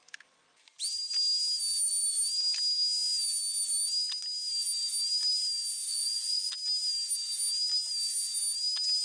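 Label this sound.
router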